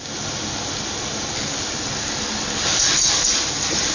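Rice and chopped onion sizzling in hot oil in a pan, a steady hiss with a few crackles about three seconds in: the rice is being toasted for risotto until it turns glassy at the edges.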